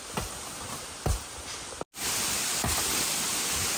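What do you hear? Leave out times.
A digging tool striking into the earth again and again while bamboo shoots are dug out.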